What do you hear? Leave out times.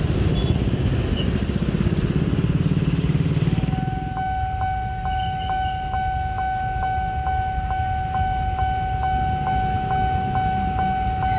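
Passenger train coaches rumbling and clattering over the rails at a level crossing, while the crossing's warning alarm sounds as a steady high tone.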